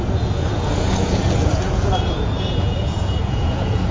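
Street ambience: a steady low traffic rumble under the background voices of a crowd, with a faint high-pitched tone from about two seconds in.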